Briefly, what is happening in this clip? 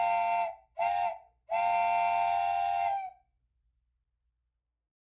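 Steam train whistle sounding several tones at once, blown in two groups: long, short, long.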